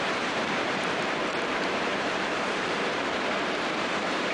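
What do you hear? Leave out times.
Steady, even hiss of background noise with a few faint ticks and no distinct source.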